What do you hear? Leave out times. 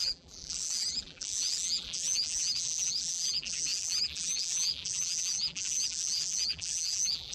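Bird-lure recording of sunbirds' rapid high-pitched 'cuit cuit' chirps combined with the chattering calls of a common iora ('cipoh ngekrek'), played loud in quick repeating bursts separated by brief gaps.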